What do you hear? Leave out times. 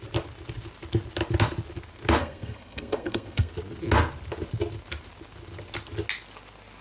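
Hands working wires into the screw terminals of a contactor and overload relay: irregular small plastic clicks and taps.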